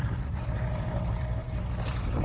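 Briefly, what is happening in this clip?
Cruiser motorcycle engine running as the bike rides along, with wind rushing over the helmet-mounted microphone; a steady low rumble.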